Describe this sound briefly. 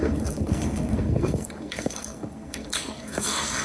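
Close-miked chewing and biting of food, with many short, sharp, wet clicks and crunches from the mouth and a few longer, noisier chews.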